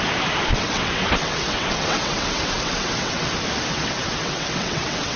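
Steady rush of shallow water running over a rock slab, with two short knocks about a half and one seconds in.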